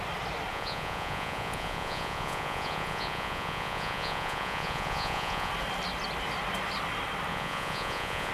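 Boeing 777's twin jet engines at idle, a steady rumble and hiss as the airliner taxis slowly. Faint short high chirps sound a couple of times a second throughout.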